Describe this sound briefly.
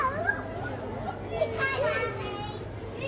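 Children chattering and calling out excitedly, several high voices rising and falling throughout, over a steady low hum.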